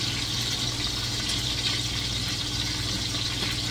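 Sausage links slow-frying in olive oil in a stainless steel pan, giving a steady, even sizzle.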